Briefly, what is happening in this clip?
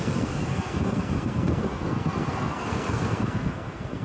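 Wind buffeting the microphone in uneven gusts over the steady wash of small sea waves.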